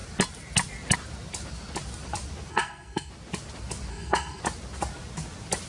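Wooden pestle pounding garlic, shallots and chili in a wooden mortar: a run of sharp knocks, quick at first, then slower and more spaced out, with the hardest strikes in the middle.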